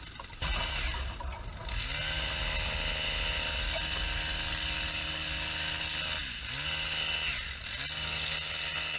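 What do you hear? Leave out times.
A small engine of a garden power tool running at a steady speed.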